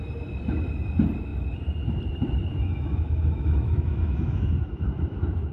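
New York City Subway train moving through the station: a steady low rumble of wheels on rail, with a few clunks over the track joints and high whining tones that step up in pitch about two seconds in.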